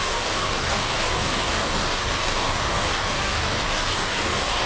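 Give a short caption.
Irrigation pump's outlet pipe gushing a thick jet of water into an earthen field channel: a loud, steady rush that starts suddenly a moment in.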